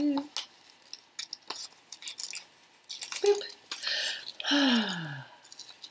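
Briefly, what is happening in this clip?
Paper rustling with scattered small clicks as magazine cut-outs are handled and shuffled.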